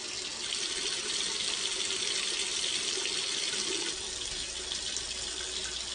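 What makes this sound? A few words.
water tap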